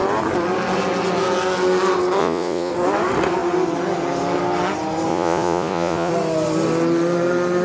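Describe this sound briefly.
Several Pro Lite short-course off-road race trucks racing on a dirt track, their engines revving up and down and overlapping as they accelerate and back off through the turns and jumps.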